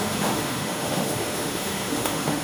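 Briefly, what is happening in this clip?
Spoon and chopsticks clinking against a ceramic bowl while eating.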